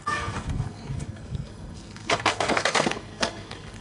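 Stunt scooter wheels rolling on asphalt, then a quick run of metallic clicks and clattering from the scooter a little over two seconds in, with one more click shortly after.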